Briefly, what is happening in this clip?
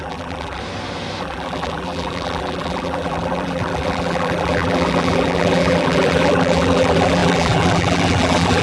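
Northern Class 155 diesel multiple unit running through the station without stopping.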